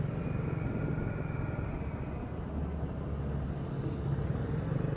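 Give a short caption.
Heavy truck diesel engines running steadily at low speed as loaded trucks crawl over a broken road.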